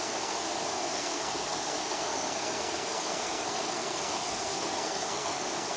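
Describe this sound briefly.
Multi-tiered waterfall pouring down over rock into a shallow, rocky stream: a steady, even rush of falling and splashing water that does not change.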